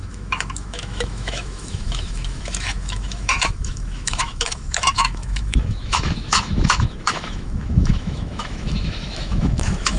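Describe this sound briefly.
Flock of goats and sheep bleating now and then, with many scattered clicks and knocks over a low rumble.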